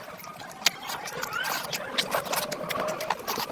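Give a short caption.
Close-up wet chewing and lip-smacking of a man eating oily mutton fat curry and rice by hand: a rapid, irregular run of sticky mouth clicks and squelches.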